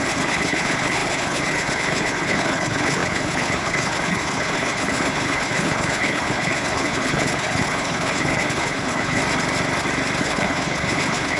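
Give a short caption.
Small stationary engine running steadily, driving a belt-and-pulley groundnut plucking machine.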